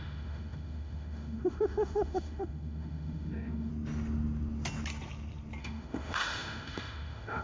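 One-piece composite Short Porch Drip Johnny Dykes senior slowpitch softball bat hitting a softball: a single sharp crack about five and a half seconds in, the loudest sound. Before it a man laughs briefly.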